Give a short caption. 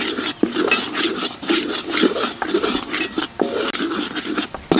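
Metal ladle scraping and clinking against an aluminium wok as it stirs a frying garlic paste, in repeated strokes at an uneven pace.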